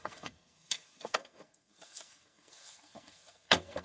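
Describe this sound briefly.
Clicks, knocks and light clatter of kitchen things being handled and set down: a rice cooker placed on a table, plastic containers and an overhead cabinet door opened.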